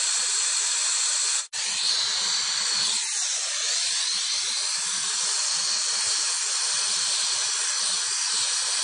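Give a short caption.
Brazing torch flame hissing steadily against copper tubing at a filter drier, with nitrogen purging through the lines.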